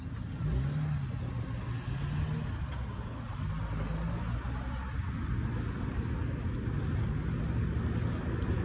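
Steady low rumble of wind on the microphone and passing road traffic while riding a bicycle along a roadside path, with a vehicle's engine wavering in pitch from about half a second in.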